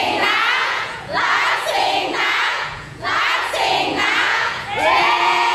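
A crowd of fans, mostly high voices, calling out together in rhythmic phrases a little under two seconds apart, then holding one long drawn-out note from about four and a half seconds in.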